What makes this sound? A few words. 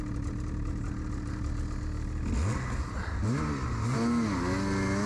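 snowmobile engine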